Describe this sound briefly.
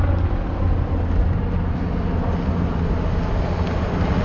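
Steady low rumble of wind rushing over the microphone of a camera on a moving bicycle, mixed with road noise, with no sharp sounds.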